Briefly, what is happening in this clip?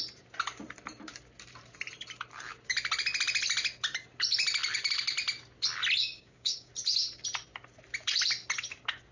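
Pet budgerigars chirping and chattering in short, high calls.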